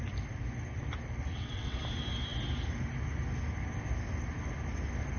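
Crickets trilling at night: one steady, unbroken high-pitched trill, with a second, lower trill joining briefly about one and a half seconds in.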